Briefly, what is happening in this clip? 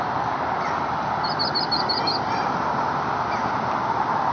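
Northern mockingbird singing: short phrases of rapidly repeated high notes, each phrase a different type and separated by brief pauses, mimicking the calls of other birds. A steady low background roar runs underneath.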